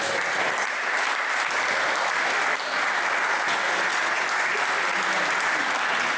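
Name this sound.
applause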